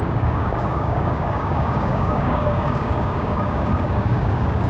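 Steady low rumble of city traffic, with no distinct events standing out.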